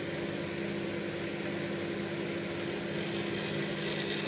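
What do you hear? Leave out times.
Opened-up microwave oven running a short timed cycle: a steady hum from its high-voltage transformer and cooling fan with the magnetron powered. The oven is working again after the repair and no longer trips the breaker.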